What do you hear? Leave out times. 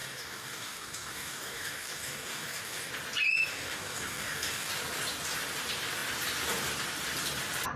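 Parrots squawking in steady rain.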